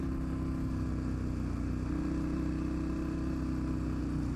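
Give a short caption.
Large adventure motorcycle's engine running under way.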